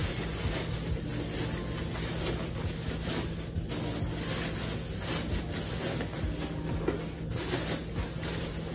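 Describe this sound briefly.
Clear plastic wrapping crinkling and rustling irregularly as a padded massage-table headrest is worked out of it by hand.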